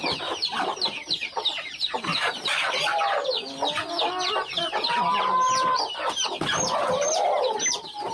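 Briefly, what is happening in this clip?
Chickens clucking and calling in a coop, over a constant, rapid run of short, high, falling peeps.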